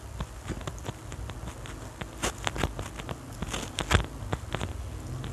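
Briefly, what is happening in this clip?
Close-miked chewing and mouth sounds of a person eating by hand.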